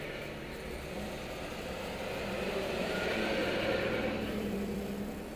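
Car engine accelerating away from a green light, heard from inside the cabin. It grows louder to a peak around three and a half seconds in, then eases off shortly before the end.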